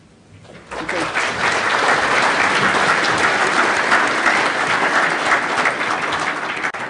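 Audience of a few hundred applauding. The clapping starts about half a second in, holds steady and cuts off suddenly at the end.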